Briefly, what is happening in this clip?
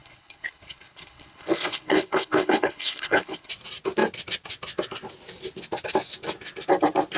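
Paintbrush bristles scratching over a carved walnut knife handle while finish is brushed on: quiet, uneven bursts of brushing, with a few sharper clicks in between.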